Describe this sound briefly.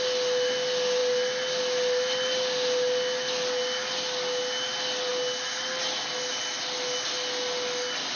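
Vacuum cleaner running continuously with a steady whine over its suction hiss, the nozzle being run over a dog's coat.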